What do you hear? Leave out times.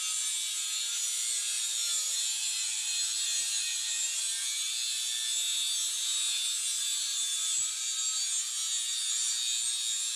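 Electric angle grinder with an abrasive cutting disc cutting through a steel pipe: a steady, high-pitched grinding whine and hiss as the disc bites into the metal.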